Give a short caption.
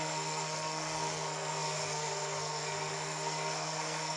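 Rotary tool on a flexible shaft running steadily at constant speed, with a steady motor hum. A small brass wire brush in it scrubs the aluminium engine casing of a Suzuki FZ50 to clean and brighten the metal.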